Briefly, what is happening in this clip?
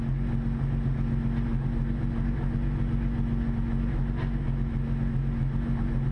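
Race car's engine with road and tyre noise, heard from inside the stripped, roll-caged cabin at speed: a loud, steady drone.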